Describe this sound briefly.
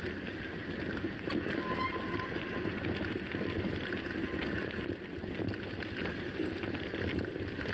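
Mountain bike rolling along a dirt road: continuous tyre crunch on loose dirt and gravel, with steady rattling of the bike over the bumps.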